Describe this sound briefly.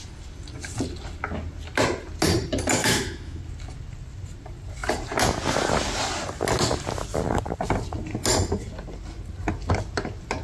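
Hand tools working the fender eliminator's mounting bolts into nylon-insert lock nuts: runs of short metal clicks and knocks with pauses between.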